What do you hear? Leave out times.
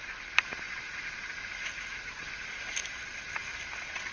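Grass and dry leaves rustling lightly as a hand moves through them.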